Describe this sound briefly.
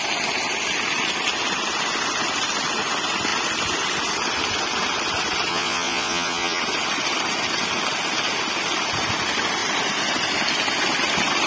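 Water gushing from a borewell's bent outlet pipe and splashing onto the ground.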